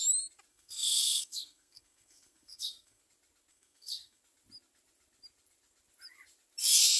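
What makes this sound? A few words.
bird chicks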